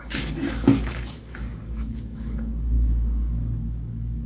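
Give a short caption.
Cardboard sample pieces handled with gloved hands and set down on a table.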